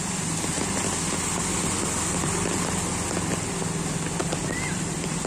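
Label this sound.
rain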